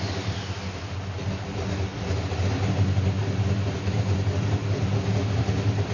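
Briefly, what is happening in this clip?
2006 Dodge Ram SRT-10's 8.3-litre V10, running through long-tube headers and Cherry Bomb Vortex mufflers, making a full-throttle pull on a chassis dynamometer.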